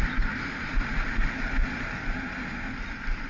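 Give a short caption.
Skis hissing and scraping over snow on a downhill run, with wind on the microphone.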